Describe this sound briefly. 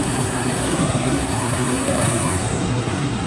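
Steady rumbling ambient noise, even throughout, with no distinct events.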